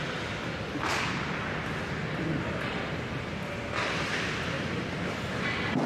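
Ice hockey game sounds: skates scraping and sticks on the ice, with sharp scrapes about a half and three and a half seconds in. About five and a half seconds in comes a loud hit at the net, the goalie stopping the puck, and right after it a referee's whistle blows a single steady note.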